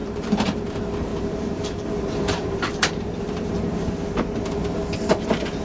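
Cab interior sound of a British Rail Class 56 diesel locomotive on the move, its Ruston-Paxman 16-cylinder engine giving a steady drone with a low hum, and a few sharp clicks about two and a half, three and five seconds in.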